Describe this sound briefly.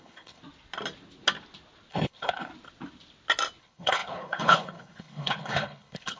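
Glass jars and metal lids clinking and knocking, with a ladle scraping in a metal pot as the jars are filled with rose hip puree.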